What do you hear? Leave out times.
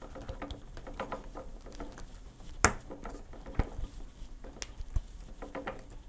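Clicks, taps and light scraping from handling the metal and plastic parts of an aluminium headset stand while its small screws are fitted.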